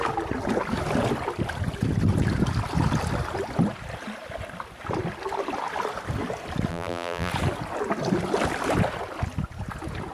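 Water lapping and splashing against a canoe, with wind gusting on the microphone. It is an uneven low rumble broken by small irregular splashes, loudest about two seconds in.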